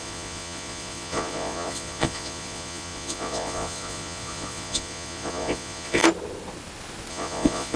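Small metal clicks and knocks as steel gears and shafts are worked into the aluminium crankcase half of a Gilera Sport 150 engine, with short rustles of handling between them. One sharper metallic clack about six seconds in is the loudest, followed by a few lighter clicks near the end.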